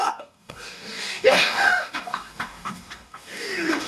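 A man gasping and panting in short breathy bursts, with bits of laughter.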